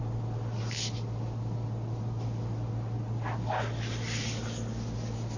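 Room tone with a steady low hum, and a few brief soft handling sounds of a hands-on upper-back massage, about a second in and again around four seconds in.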